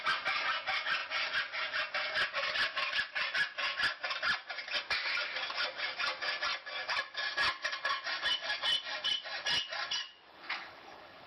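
Roll forming machine running a steel strip through its roller stands: a loud, rapidly fluctuating scrape and squeal of metal on the rolls, full of sharp clicks. It stops abruptly about ten seconds in, leaving a quieter steady noise.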